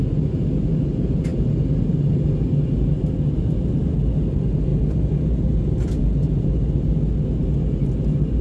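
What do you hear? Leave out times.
Steady cabin noise inside an Airbus A321neo airliner in flight: a constant low rumble of engines and airflow with a faint steady hum, heard from a window seat.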